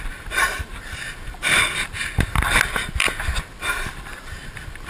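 A hand-pulled chariot's metal frame rattling and bumping over rough grass, with irregular rushes of noise and two sharp knocks about three seconds in.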